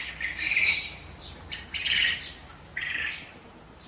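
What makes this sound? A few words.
bird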